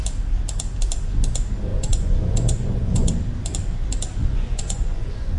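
Computer mouse button clicking repeatedly, about two sharp clicks a second, many heard as a quick press-and-release pair, over a steady low hum.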